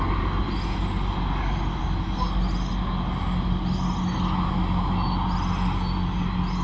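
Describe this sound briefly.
Outdoor ambience.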